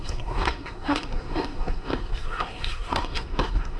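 Shaved ice being crunched and chewed in the mouth, picked up close by a clip-on microphone: a quick, uneven run of crisp crunches, several a second.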